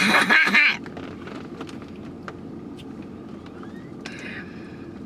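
Steady low hum inside a car's cabin, opened by a loud, breathy vocal outburst from one of the people in the car, lasting about a second.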